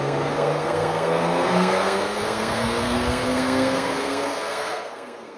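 Turbocharged BMW M50/M52 straight-six making a full-throttle dyno pull at about 12 psi of boost: the engine note climbs steadily up through the revs with turbo whine rising alongside it. About four and a half seconds in, the throttle shuts and the engine falls away quickly.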